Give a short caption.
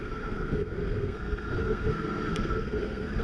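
Black Hawk helicopter hovering close overhead: a loud, steady rotor and turbine noise, with rotor downwash buffeting the microphone.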